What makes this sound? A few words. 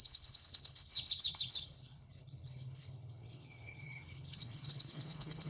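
songbird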